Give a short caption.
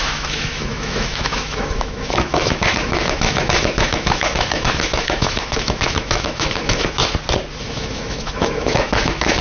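A deck of oracle cards shuffled by hand.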